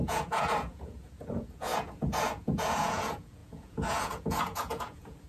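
Blending stump rubbing over charcoal on drawing paper in short strokes at an uneven pace, with one longer stroke about three seconds in, as the drawing is shaded.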